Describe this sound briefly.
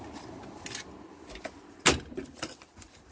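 A metal door lock being fitted and tried in the recess of an oak door: a few sharp clicks and knocks of metal against wood.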